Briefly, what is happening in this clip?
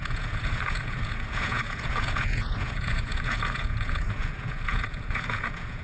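A car driving, heard through a microphone on its hood: a steady low road-and-wind rumble with frequent irregular knocks and crackles.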